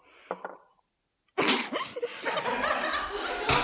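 A few short, sharp sounds in the first second, then about one and a half seconds in, a group of people burst out laughing loudly and keep laughing.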